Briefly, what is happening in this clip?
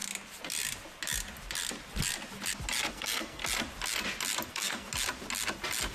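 Ratchet clicking in short, irregular runs.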